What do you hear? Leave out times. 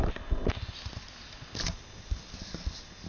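Computer keyboard keystrokes and mouse clicks in scattered clusters.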